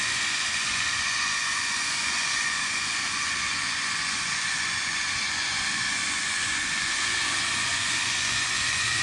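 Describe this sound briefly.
Ford Transit Custom van's 2.2 TDCi four-cylinder diesel running on a rolling-road dyno under a steady rush of noise, with a whine that climbs slowly in pitch. The engine note and overall level rise gradually as speed builds on the rollers.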